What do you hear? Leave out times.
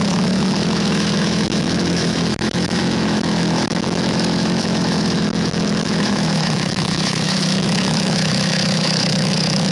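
Small off-road vehicle engine running loud and steady as it drives a rough trail.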